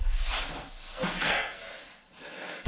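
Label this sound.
body movement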